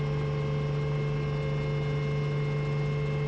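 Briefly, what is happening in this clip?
Helicopter running with its rotor turning, heard from inside the cabin: a loud, steady drone with a strong low hum and several steady whines above it.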